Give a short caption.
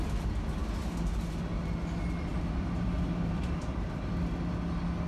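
Scania K280UB city bus on the move, heard from the rear seats: a steady low engine and road rumble, with an engine hum that swells and drops away several times as the bus speeds up and eases off.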